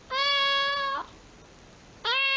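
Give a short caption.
Young kitten meowing.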